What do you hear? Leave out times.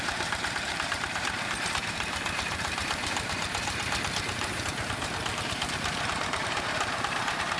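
Yanmar single-cylinder diesel engine of a Quick G1000 two-wheel hand tractor running steadily while working a flooded rice paddy, with a rapid, even chugging.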